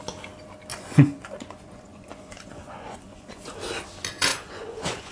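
A metal fork clinking and scraping against a stainless steel frying pan as food is picked up from it. There are a few separate sharp clinks, the loudest near the end.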